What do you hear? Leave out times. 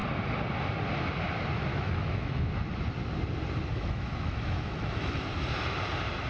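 Boeing 747-400F's four jet engines running in heavy reverse thrust on the landing roll, a loud, dense, steady rumble.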